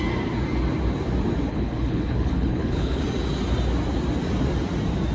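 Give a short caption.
Loud, steady mechanical rumble of a package-sorting hub's conveyor machinery.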